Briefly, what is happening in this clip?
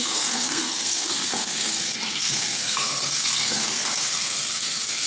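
Bathroom sink tap running in a steady stream, a constant hiss of water, while face wash is lathered and rinsed.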